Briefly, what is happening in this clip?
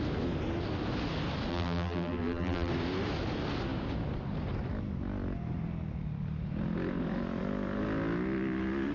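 Yamaha YZ250F four-stroke single-cylinder motocross engine under hard riding, its pitch climbing and dropping over and over as the throttle is opened and closed and gears are changed.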